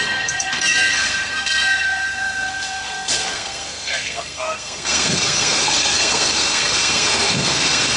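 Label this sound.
steam winding engine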